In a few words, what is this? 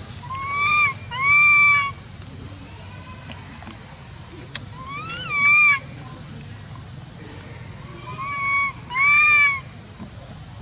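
monkey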